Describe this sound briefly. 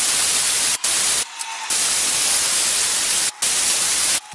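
Compressed-air blow gun blasting grinding dust off bare steel before priming.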